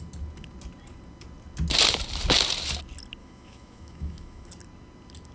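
Two crunching footstep sounds about half a second apart, played back as foley for heavy steps after a landing, with faint mouse and keyboard clicks around them.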